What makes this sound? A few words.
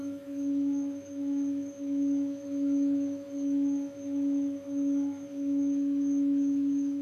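singing bowl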